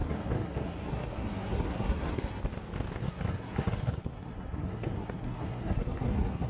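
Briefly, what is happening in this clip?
Hire kart's engine running at racing speed, heard close up from a camera mounted on the kart, with wind buffeting the microphone.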